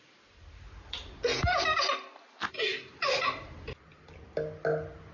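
A woman's short wordless vocal sounds, two brief bursts a second or so apart, with a few sharp clicks between them. A faint steady hum sets in near the end.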